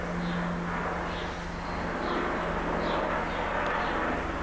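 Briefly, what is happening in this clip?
Hunter Original ceiling fan's cast-iron oil-bath motor running on low speed: a steady low hum.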